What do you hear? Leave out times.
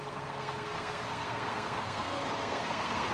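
A car driving up.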